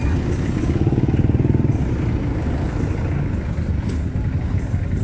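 Small motorcycle engines running in slow street traffic. One close engine gets louder with a rapid, even pulsing for about two seconds near the start, then settles back.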